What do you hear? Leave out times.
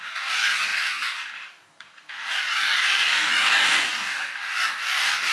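Small radio-controlled toy stunt car's electric motors and plastic gearboxes whirring as it is driven, in short runs.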